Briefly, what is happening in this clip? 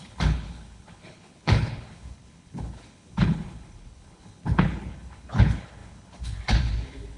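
Repeated thuds and slaps of a person doing burpees on a wooden sports floor.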